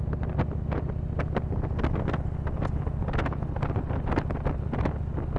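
Wind buffeting the microphone of a camera on a moving motorcycle, in irregular gusts over a steady low rumble.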